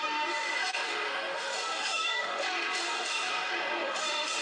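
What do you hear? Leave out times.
Church bells pealing continuously, strike after strike overlapping into a steady ringing.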